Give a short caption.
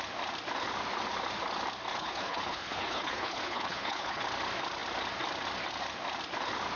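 Cummins ISX EGR inline-six heavy-truck diesel engine running steadily on a stand, at an even pitch with no revving.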